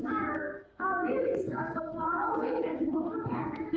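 Speech: a storyteller's voice speaking, with a short pause about a second in.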